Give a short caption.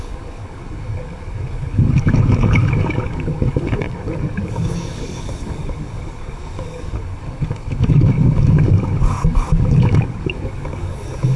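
Scuba diver breathing through a regulator underwater: a hiss on each inhale.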